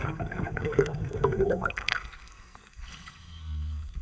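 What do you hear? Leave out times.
Scuba diver's regulator breathing underwater.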